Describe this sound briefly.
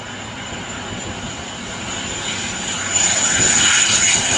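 Canadair CT-114 Tutor jet landing, its single turbojet engine whining.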